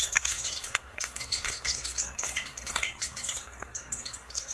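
Hot cooking oil crackling faintly in a pressure cooker: scattered small pops over a light hiss.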